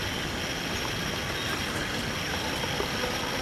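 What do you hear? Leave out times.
Outdoor rural ambience dominated by a steady, high-pitched insect drone.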